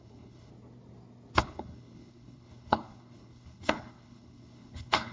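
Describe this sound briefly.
Crinkle-cut knife chopping a russet potato into fries on a wooden cutting board: eight sharp chops.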